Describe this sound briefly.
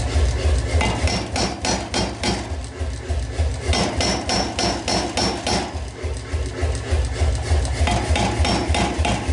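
Power hammer forging a red-hot steel bar.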